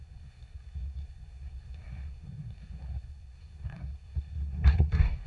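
Water sloshing against the hull of a Prijon Seayak 500 LV sea kayak under way, heard as a steady low rumble with small splashes and knocks. About four and a half seconds in comes a louder burst of splashing knocks from the paddle and hull.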